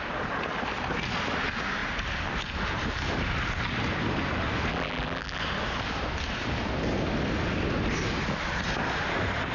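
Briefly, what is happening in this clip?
Wind rushing over the microphone of a hockey player's head-mounted camera while skating hard, with skate blades scraping the ice and a few sharp knocks.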